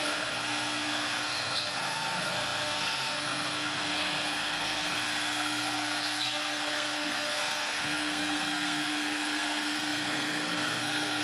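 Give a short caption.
CNC wood router spindles running steadily while cutting: a continuous high whine.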